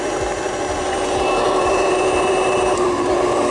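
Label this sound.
stand mixer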